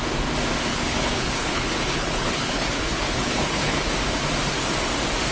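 Steady rushing noise of wind and sea aboard a ship at sea, with a faint low hum beneath it.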